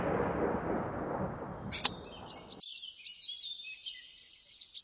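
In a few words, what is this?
sound effects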